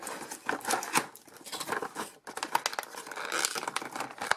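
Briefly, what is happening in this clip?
Toy packaging being opened by hand: cardboard box flaps pulled open and plastic wrapping crinkled and torn, with continual irregular rustling and clicks.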